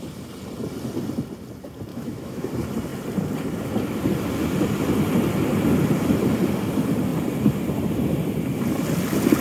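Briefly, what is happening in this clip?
Suzuki Grand Vitara driving through a shallow creek crossing.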